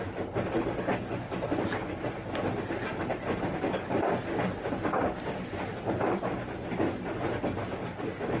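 Washing machine running, a steady mechanical rumble and hum, with three short knocks around the middle.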